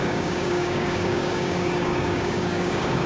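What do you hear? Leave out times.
CNC router jigsaw's spindle driving a thin router bit through a thick wooden board: a loud, steady machine whine and cutting noise. Its hum pitch steps a few times as the cut goes on.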